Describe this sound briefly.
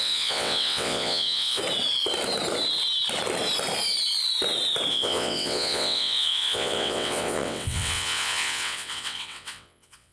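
Fireworks firing a rapid barrage of whistling shots.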